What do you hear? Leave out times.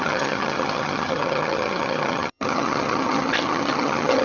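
Fire engines' diesel engines running steadily.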